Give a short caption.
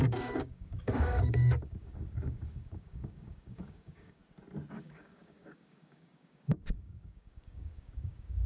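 An embroidery machine being rethreaded.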